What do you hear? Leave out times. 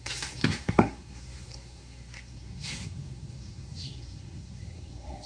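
Plastic wall-upholstery track and a hand miter cutter being handled.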